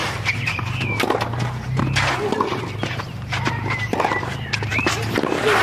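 Tennis rally on a clay court: racquet strikes on the ball come about every second and a quarter, five in all, with the players' shoes scraping and stepping on the clay between shots.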